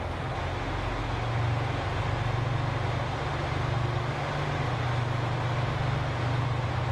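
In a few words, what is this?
diesel train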